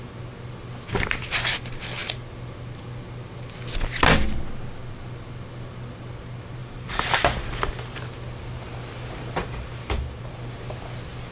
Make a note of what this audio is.
Magazine Opening & Closing d7s
A magazine opening and closing and being tossed on the desk
Recorded through an SSL 2+ through pencil condenser
Closing, Magazine, Opening